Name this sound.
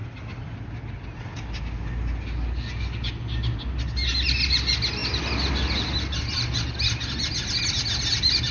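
babbler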